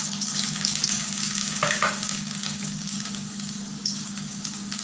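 Chopped garlic sizzling and crackling in hot oil in a kadhai with dried red chillies, a steady frying hiss, with a few knocks near the start and about two seconds in.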